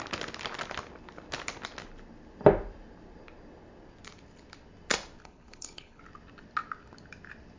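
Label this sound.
snack bag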